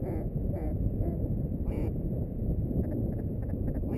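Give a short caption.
Steady wind rumble on the microphone, with several short duck-like quacking calls scattered through it.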